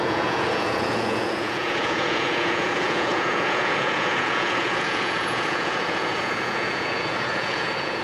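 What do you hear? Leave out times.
Two EMD GP15-1 diesel locomotives, each powered by a twelve-cylinder EMD 645 engine, working hard under load as they pull a string of coke hoppers, their engines droning steadily.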